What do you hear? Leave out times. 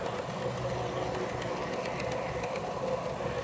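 Garden-scale train rolling along its track, heard from one of its own cars: a steady rolling rumble of wheels on rail with occasional faint clicks.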